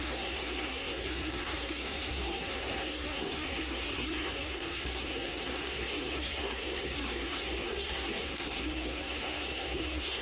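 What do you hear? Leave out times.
Water running steadily into standing water, like a tap filling a tub.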